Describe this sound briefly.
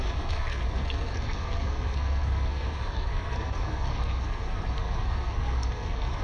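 Pool water sloshing, splashing and dripping as a person wades and moves about in it.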